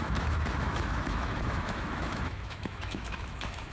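Running footsteps on a dirt path strewn with twigs and leaves, a string of irregular light thuds and snaps, over a low rumble that drops away a little past halfway.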